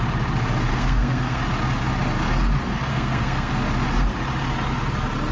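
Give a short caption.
Bucket truck's engine running steadily to power the hydraulic boom as it raises the bucket up the palm trunk.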